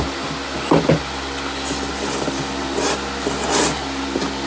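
Shrink-wrapped cardboard card boxes being slid out of a case and set down on a stack: a few dull knocks in the first second or so, then soft sliding and rustling of the plastic wrap, over a steady low hum.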